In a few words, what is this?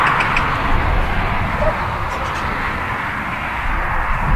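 road traffic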